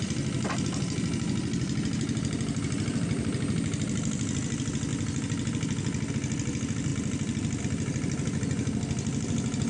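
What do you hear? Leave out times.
A hand tractor's small engine running steadily, with a fast, even beat.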